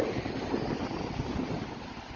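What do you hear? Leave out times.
Road traffic passing: cars and a double-decker bus driving by on a wet road, a steady noise with low rumble and a few louder swells as vehicles go past.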